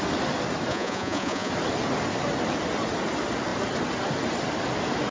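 Floodwater rushing in a torrent, a loud, steady roar of water that cuts off suddenly about four and a half seconds in, leaving only a faint low sound.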